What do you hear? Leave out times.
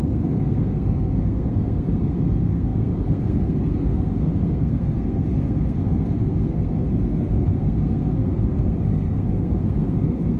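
Steady low rumble of an Airbus A321-200's jet engines and rushing air, heard inside the passenger cabin during the climb after takeoff.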